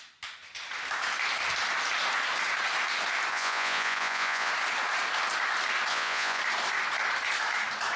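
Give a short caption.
Audience applauding.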